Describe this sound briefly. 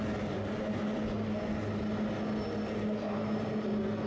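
Several kyotei racing boats' two-stroke outboard engines running at full throttle together, a steady, loud engine note with only slight shifts in pitch as the boats race and round the turn marks.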